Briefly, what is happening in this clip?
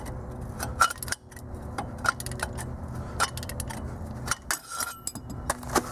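Irregular metallic clicks and clinks of hand tools: a ball-joint separator's screw being forced round with a wrench and extension bar on a stubborn steering joint.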